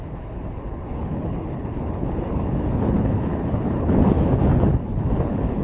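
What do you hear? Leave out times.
Wind rushing over the camera microphone of a paraglider in flight, a steady roar of airflow that slowly grows louder.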